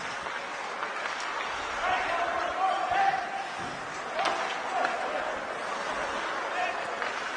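Ice hockey play sounds in an arena without a crowd: a steady low rink noise with a few sharp knocks of stick, puck or boards, and a drawn-out voice call about two seconds in.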